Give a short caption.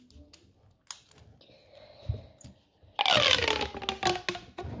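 Fidget toys handled close to the microphone: scattered small clicks and rustles.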